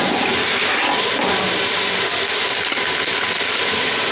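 Pieces of beef shank frying in oil in an aluminium pot with freshly added turmeric and spice mix, a steady sizzle. A few sharp clicks of a metal spoon against the pot come through it.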